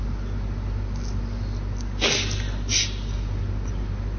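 A man sniffling twice in quick succession while weeping, over a steady low hum.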